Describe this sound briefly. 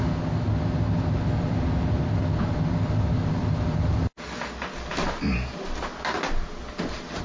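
Motorized display turntable running with a steady low hum and faint rapid ticking.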